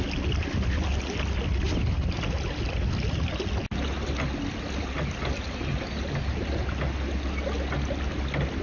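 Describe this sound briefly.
Small boat's motor running steadily as the boat moves along, a low even drone mixed with wind on the microphone.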